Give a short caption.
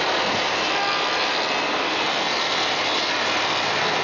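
Distant aircraft engine droning steadily overhead, mixed with wind noise on the microphone.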